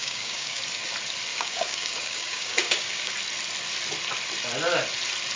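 Chunks of pork and beef sizzling in hot oil in a stainless steel pot, a steady frying hiss as the meat browns. A few light clicks come about one and a half and two and a half seconds in.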